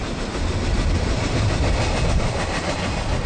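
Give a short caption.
Norfolk Southern freight train's hopper and gondola cars rolling past: a steady low rumble of steel wheels on rail.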